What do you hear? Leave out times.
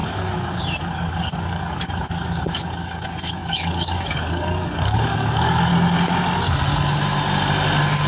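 Kubota M6040SU tractor's four-cylinder diesel engine running under load as it pulls a disc plough through the soil.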